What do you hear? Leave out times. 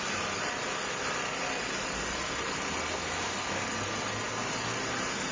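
Steady, loud machinery noise of a fertilizer bagging line and its inclined belt conveyors running, with a low motor hum that comes and goes.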